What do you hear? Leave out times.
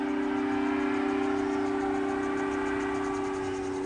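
Light single-engine airplane flying low overhead.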